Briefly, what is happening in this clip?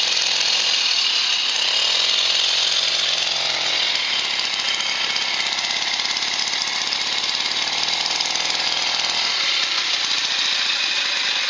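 Motobecane Mobylette AV3 moped's small two-stroke single-cylinder engine running continuously under way, its speed falling and rising several times.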